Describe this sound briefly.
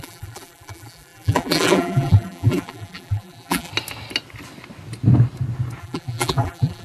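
Tools, screws and metal chainsaw parts clicking and clattering as they are handled and set down on a workbench during a teardown.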